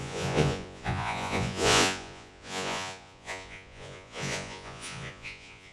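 Hands rummaging through foam and packing in a cardboard box, a series of irregular rustles and scrapes, as the lock's metal mortise body is taken out.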